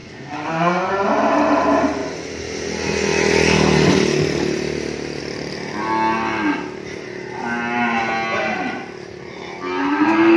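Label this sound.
cow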